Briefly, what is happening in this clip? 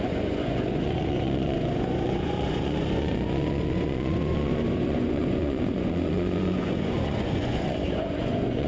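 Go-kart engine running hard through a lap, its pitch repeatedly rising as it accelerates and dropping back as it slows for the corners.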